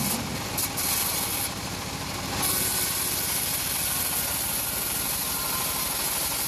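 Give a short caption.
Engine-driven homemade bandsaw mill running steadily while its band blade saws lengthwise through a teak log.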